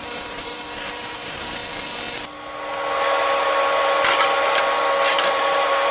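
TIG welding arc on an aluminum radiator tank, a steady hiss that cuts off abruptly about two seconds in as the bung weld is finished. A steady hum carries on after it, with a few brief rustles a little past the middle.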